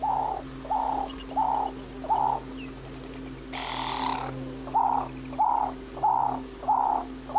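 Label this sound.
bird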